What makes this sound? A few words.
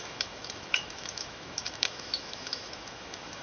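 sizzling oil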